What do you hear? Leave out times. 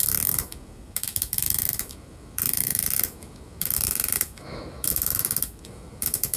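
Ratcheting clicks of the ceramic dive-watch bezel on an Oris Aquis Date Calibre 400 being turned by thumb in short strokes.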